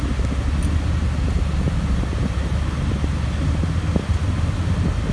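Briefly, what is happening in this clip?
Car driving, heard from inside the cabin: a steady low rumble of engine and tyres on the road, with light scattered knocks from the road surface.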